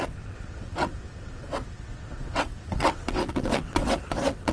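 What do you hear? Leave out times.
Painting knife scraping dark oil paint onto a canvas in short strokes. A few spaced strokes come first.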